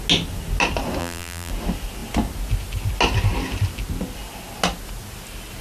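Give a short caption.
Metal spoon knocking and scraping against a stainless steel saucepan while mashed potato is scooped out.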